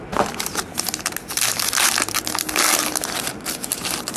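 A trading card pack's wrapper crinkling as it is handled and opened by hand, a dense crackle loudest in the middle.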